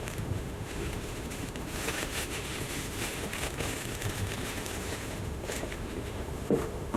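Thin plastic wrapping crinkling faintly as it is handled, with irregular small crackles.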